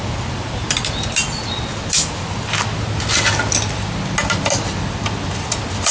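Sharp, irregular clicks of a take-apart paddle being assembled: aluminium shaft sections and carbon blades knocking and clicking as they are pushed together, the loudest click near the end.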